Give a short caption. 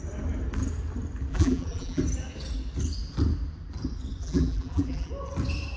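Basketballs bouncing on a hardwood court, with many sharp bounces throughout, echoing in a large arena. Players' voices call out over the bouncing.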